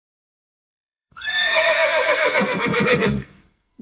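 A horse whinnying once: a single long, quavering call that starts about a second in, rises at first, and trails off after about two seconds.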